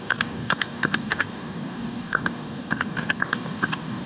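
Keys being tapped in a quick, irregular run of faint clicks, about twenty in all, as a division is keyed in to get the answer.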